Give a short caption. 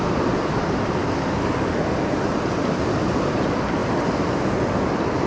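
Fast mountain river rushing steadily over rocks and through whitewater rapids.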